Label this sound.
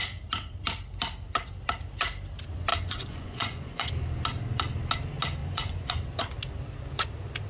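machete chopping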